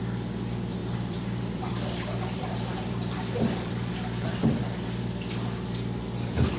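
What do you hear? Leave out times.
Kitchen tap running into the sink while peeled potatoes are rinsed under it, with three short knocks of potatoes or container against the sink.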